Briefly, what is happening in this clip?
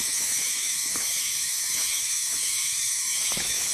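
Forest ambience: a steady high-pitched hiss with a few faint ticks.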